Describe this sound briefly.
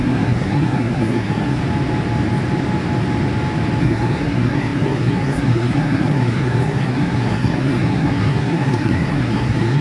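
Steady cabin noise of a Boeing 787 Dreamliner in its climb after takeoff: an even low rumble of engines and rushing air, with a faint steady tone above it.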